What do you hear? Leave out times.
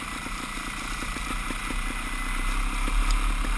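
Dirt bike engine running under varying throttle, its pitch rising and falling, with the clatter of the bike jolting over rough ground.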